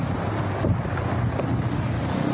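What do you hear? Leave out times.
Polaris side-by-side UTV engine revving up and down again and again as it is thrown into drifting turns on gravel.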